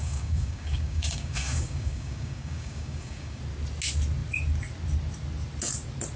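Hands working slime with faint soft clicks, then a sharp click about three and a half seconds in and another about five and a half seconds in as a liquid glitter eyeshadow tube is handled and its applicator wand is pulled out.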